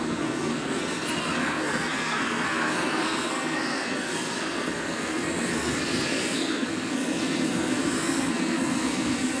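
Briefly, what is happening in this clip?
Pilatus PC-12's single Pratt & Whitney Canada PT6A turboprop taxiing at low power: a steady turbine whine over propeller noise.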